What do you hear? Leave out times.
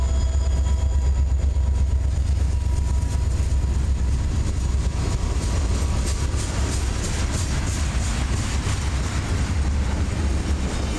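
Diesel freight locomotive's horn sounding a series of blasts.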